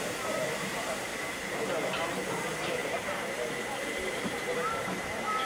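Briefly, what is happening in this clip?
Narrow-gauge steam locomotive standing in steam with its boiler at working pressure, hissing steadily.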